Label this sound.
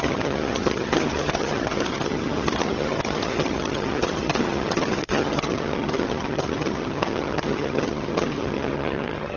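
fireworks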